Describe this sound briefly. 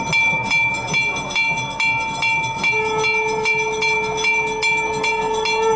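Temple bells ringing continuously in a fast, even beat during an aarti.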